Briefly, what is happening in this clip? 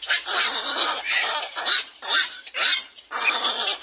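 Black-crowned night herons calling at the nest.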